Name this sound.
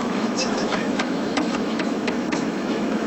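stylus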